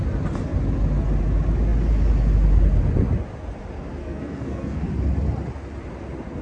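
City street noise with traffic running. A low rumble builds for about three seconds, then drops off suddenly, leaving a quieter steady hum of traffic.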